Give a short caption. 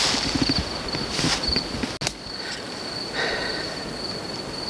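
A cricket trilling steadily on one high pitch.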